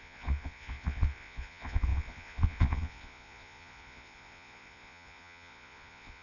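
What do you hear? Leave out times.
Whitewater river rapids rushing steadily.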